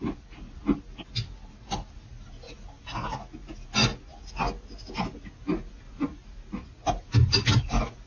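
Close-miked mouth sounds of eating soft, creamy cheesecake: wet lip smacks and sticky tongue clicks coming irregularly, with the loudest run of smacks near the end as she takes a bite.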